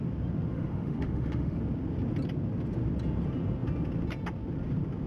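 Steady rumble of a car driving, as heard inside the cabin: engine and road noise, with scattered sharp ticks.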